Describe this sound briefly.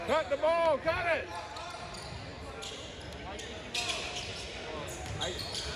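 A basketball bouncing on a hardwood gym floor during play.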